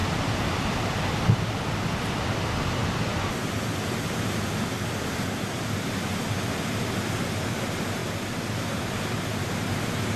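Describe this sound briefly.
Whitewater rushing through artificial river rapids below a hydroelectric dam: a steady, dense rush of churning water.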